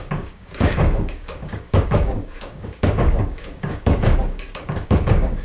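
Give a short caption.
Reloading press being short-stroked up and down.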